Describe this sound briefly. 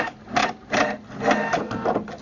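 Electric domestic sewing machine stitching through tulle and elastic to make a small securing tack.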